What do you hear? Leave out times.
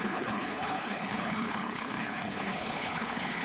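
Airbus H145 helicopter lifting off and climbing slowly, its main rotor making a steady, loud, fast thrum, with a faint turbine whine above it.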